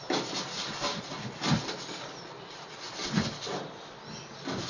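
Paintbrush rubbing and dabbing paint on a wooden palette: faint, irregular scrubbing strokes with a few dull taps.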